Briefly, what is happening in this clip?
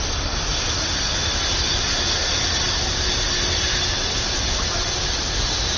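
Steady outdoor background noise: a low rumble and an even hiss.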